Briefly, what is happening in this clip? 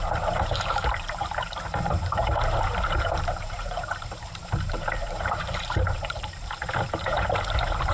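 Kayak paddling.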